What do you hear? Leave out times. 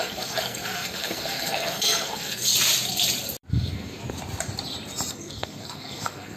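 Cooking oil being poured from a bottle into a pot set over a wood-fired rocket stove.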